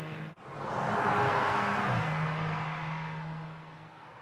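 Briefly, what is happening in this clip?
Audi RS 4 Avant's V6 biturbo engine running as the car drives, holding steady notes that jump to new pitches several times.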